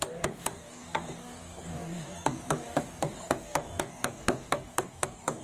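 Wooden mallet striking the handle of a wood chisel to cut a notch in old, gnarly timber. A quick few blows, a short pause, then a steady run of about four blows a second.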